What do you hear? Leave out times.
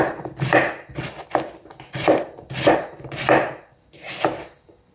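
Knife cutting food on a cutting board: a few separate cuts.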